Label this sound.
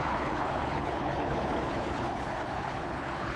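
diesel railcar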